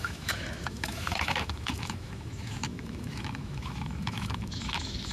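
A few light, scattered clicks and knocks of a plastic LifeStraw filter water bottle being handled as its lid is put on.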